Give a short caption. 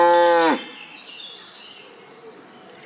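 Cow mooing.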